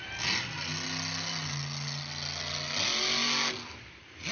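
Monster truck's engine revving hard, its pitch climbing, dropping off briefly about four seconds in, then climbing again as the throttle is reopened.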